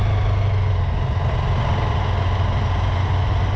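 Motorcycle engine running steadily at low speed, heard from the rider's position as a constant low hum.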